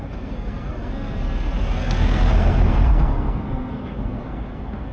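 Motor vehicle driving past close by: a rumbling whoosh that swells to its loudest about two and a half seconds in, then fades back into steady street traffic.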